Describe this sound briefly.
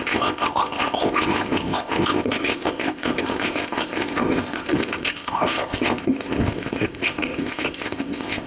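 Close-miked eating sounds: chewing on braised red sea bream, with many short crunches and clicks throughout.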